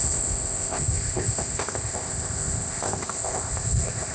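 Crickets trilling steadily in a summer field, with a few faint knocks.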